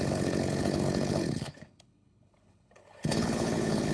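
Morrison 45cc two-stroke chainsaw starting easily on its soft-start pull cord and running steadily, cutting out about one and a half seconds in, then starting abruptly again a little after three seconds and running on.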